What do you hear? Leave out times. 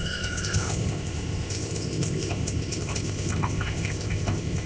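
Thin stream of warm water running from a kitchen faucet into a stainless steel sink, splashing over hands and a kitten being massaged.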